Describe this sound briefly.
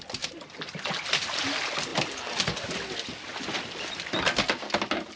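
Water splashing and sloshing alongside an open fishing boat at sea, with many short knocks and clatters from the deck and gear.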